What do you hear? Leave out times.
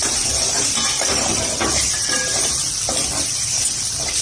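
Onions and ground spices sizzling in a hot kadai while a perforated steel ladle stirs them, scraping and knocking irregularly against the pan: the spice powders being sautéed into the onions.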